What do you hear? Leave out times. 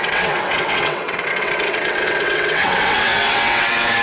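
Orion 50 mini dirt bike's small 50cc engine running loud and being revved.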